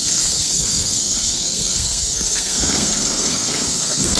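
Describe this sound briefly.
A dog stroller rolls over stone paving. Its wheels rumble with irregular low knocks under a steady, high-pitched hiss.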